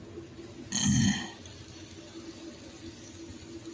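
A single short, loud burp about a second in, then a faint steady hum.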